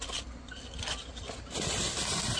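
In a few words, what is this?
footsteps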